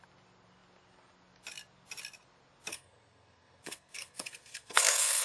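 Stick-welding arc run off three 12 V lead-acid batteries in series (36 V): the electrode is scratched against sheet metal, giving short crackling pops that come more and more often. Near the end the arc catches and holds with a loud, steady crackle for about half a second.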